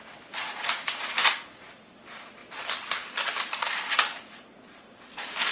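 Parchment paper rustling and crinkling under hands pressing and smoothing a floured dough round, in three spells of a second or so with short pauses between.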